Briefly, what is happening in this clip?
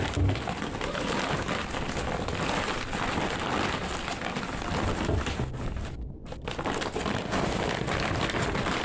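Stiff gele head-tie fabric being folded and handled, a continuous crinkling and rustling with a couple of brief breaks.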